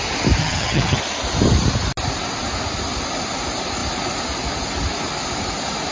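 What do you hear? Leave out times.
Steady rush of a tall waterfall, Rainbow Falls, pouring over a rock ledge onto rocks and into a pool.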